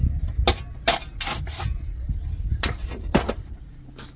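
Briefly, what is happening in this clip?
Steel shovel scraping into a pile of sand and tipping loads into a metal wheelbarrow.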